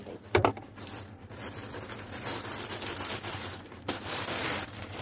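Plastic courier pouch rustling and crinkling as it is handled and opened, with two sharp knocks about half a second in and the rustling loudest near the end.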